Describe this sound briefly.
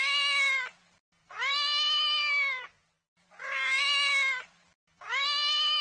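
A domestic cat meowing.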